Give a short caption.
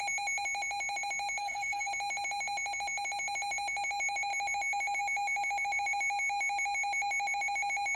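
NOAA weather radio's alert alarm going off for a flash flood warning: a loud, steady, rapidly pulsing beep at two fixed pitches.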